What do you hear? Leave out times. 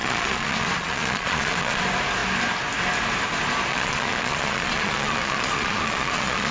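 Heavy rain falling steadily, a dense even hiss of downpour.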